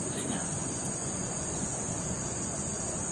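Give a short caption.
A steady, high-pitched chorus of insects chirring without a break.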